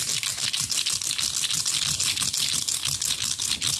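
Rapid, steady scratching-rattling strokes close to the microphone, about ten a second and mostly hissy, made by hand as fast ASMR triggers, likely on a cardboard tube.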